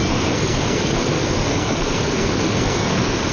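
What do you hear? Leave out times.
Small waterfall pouring over a rock ledge into a creek pool: a steady, unbroken rush of white water.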